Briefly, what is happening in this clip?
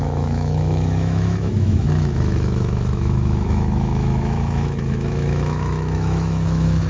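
Eight-cylinder off-road racing truck engine revving hard, its pitch rising and falling again and again, as the truck drives through deep mud and muddy water.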